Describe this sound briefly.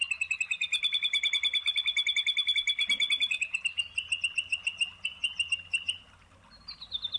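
White-rumped shama singing: long clear whistles gliding in pitch, rapid-fire trilled bursts (the 'tembakan' phrases), and a run of short, quickly repeated falling notes.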